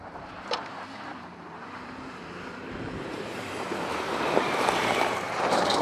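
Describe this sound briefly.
Ford Expedition's 3.5-litre twin-turbo V6 engine running under load as the SUV drives over a gravel dirt track, with tyre rumble and gravel crackling.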